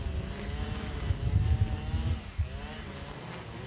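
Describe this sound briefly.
Petrol string trimmer (brush cutter) engine running while it cuts grass.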